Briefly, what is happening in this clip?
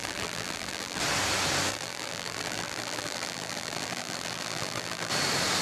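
OO gauge model train, a diesel locomotive hauling tank wagons, running along the track: the locomotive's motor hums and the wheels rattle on the rails, with a steady high-pitched whine.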